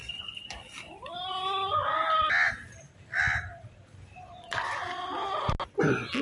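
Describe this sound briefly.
Birds calling: short repeated caws typical of crows.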